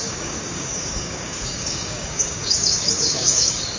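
Forest ambience: a steady high insect drone, with a bird giving a quick run of rising-and-falling high chirps from about two and a half seconds in.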